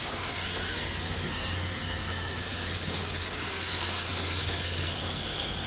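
Electric motor of a 1:10 scale HSP Flying Fish RC drift car whining, the high pitch rising and falling as it accelerates and slides across paving stones. A steady low hum runs underneath.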